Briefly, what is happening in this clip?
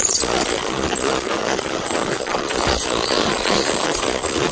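Quarter horse walking on a dirt woodland trail, its hooves clopping in a steady walking rhythm.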